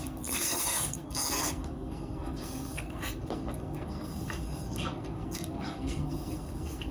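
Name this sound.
eating noodles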